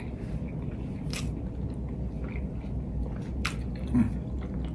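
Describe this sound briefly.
A person chewing and biting a cheeseburger and steak fries close to the microphone.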